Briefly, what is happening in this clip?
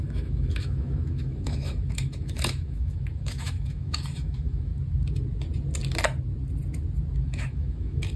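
Scattered small clicks and crackles of foam adhesive dimensionals being peeled off their backing sheet and pressed onto the back of a paper circle, over a steady low hum.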